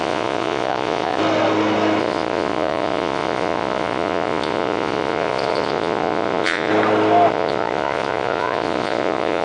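Portable fire pump engine idling steadily over crowd chatter. A single sharp crack about six seconds in, the start signal for the attack.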